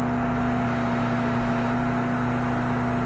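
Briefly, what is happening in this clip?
A microwave oven being set going.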